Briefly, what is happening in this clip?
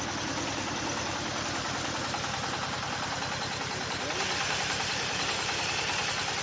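Diesel engine of a round baler-wrapper running steadily under load, with the baler's feed conveyor and rollers running.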